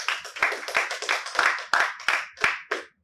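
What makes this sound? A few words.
applause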